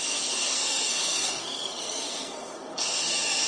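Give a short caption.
Servo motors of a small wheeled rero robot whining as it drives.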